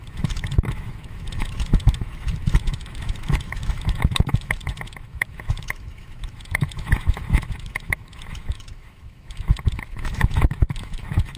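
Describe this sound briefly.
Mountain bike clattering down a rough dirt singletrack: irregular sharp clicks and knocks as the bike rattles over bumps.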